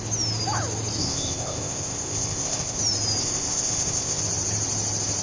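Evening insect chorus, crickets chirring in a steady high pulsing buzz, with three faint short falling whistles over it.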